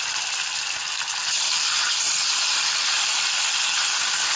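Sliced onions and ginger-garlic paste sizzling in hot ghee and sesame oil in an aluminium pressure cooker, a steady hiss that gets louder about one and a half seconds in.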